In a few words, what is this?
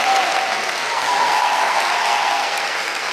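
applause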